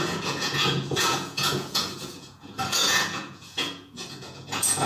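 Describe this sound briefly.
Glass ceiling-light shade clinking, knocking and scraping against its metal retaining clips as it is worked loose by hand. There is an irregular series of sharp clinks.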